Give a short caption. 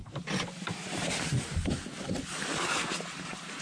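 Getting into a BMW E90 3 Series: knocks and rustling as the driver settles into the seat.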